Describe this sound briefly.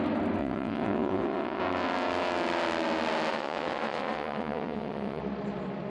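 Four North American AT-6 Texans' Pratt & Whitney R-1340 radial engines droning together in formation flight, the pitch sliding down and up as they pass.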